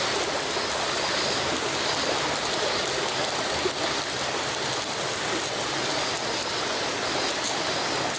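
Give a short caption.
Mushrooms sizzling in a hot pan over a campfire.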